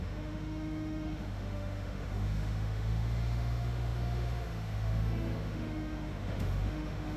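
Komatsu WA200 wheel loader's diesel engine running under load as the machine raises its bucket, the engine note swelling twice, with a higher steady tone coming and going over it.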